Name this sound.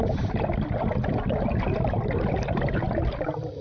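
scuba bubbles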